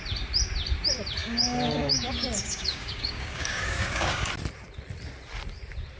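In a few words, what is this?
bird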